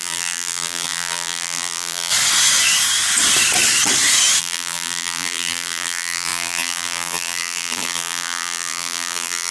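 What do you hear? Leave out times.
1:10 electric RC rally car driving the course, its motor whining high and rising and falling in pitch as it speeds up and slows. A few sharp knocks.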